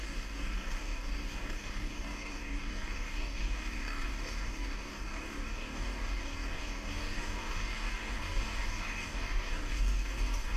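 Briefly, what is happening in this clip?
Suzuki DR-Z400S single-cylinder four-stroke engine pulling the dirt bike up a steep, rough hill climb, heard from a helmet-mounted camera.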